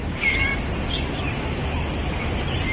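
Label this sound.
animal call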